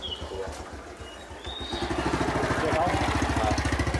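A few short, high chirps from red-whiskered bulbuls in the first two seconds. Then, from about one and a half seconds in, a small engine with a fast, even pulse grows louder and becomes the loudest sound.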